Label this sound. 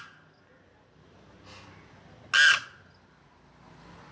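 crane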